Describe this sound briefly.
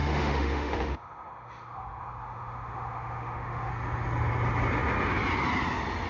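Diesel passenger trains passing close by at speed: the deep hum of the underfloor engines over the rushing of wheels on rail, each pass swelling and fading.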